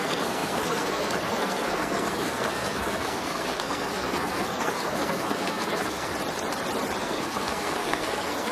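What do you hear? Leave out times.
Steady rain falling, an even, unbroken hiss that holds at one level throughout.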